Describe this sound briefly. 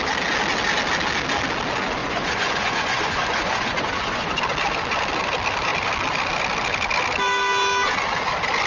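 Onboard sound of a WLtoys electric RC buggy driving on a gravelly road: steady tyre and wind hiss with a faint motor whine that drifts in pitch with speed.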